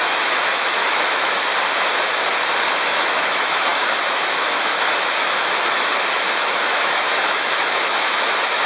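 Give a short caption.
Canyon waterfall pouring down a rock face into a pool.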